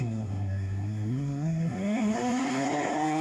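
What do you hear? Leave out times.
Great Wall Haval H9 SUV engine revving hard under load in mud.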